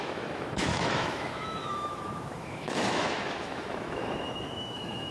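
Aerial fireworks bursting overhead: three sharp bangs, each echoing away, about a second and then two seconds apart. A thin high whistle from a whistling firework sounds near the end.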